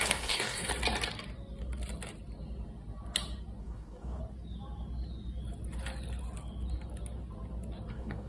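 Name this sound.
plastic packet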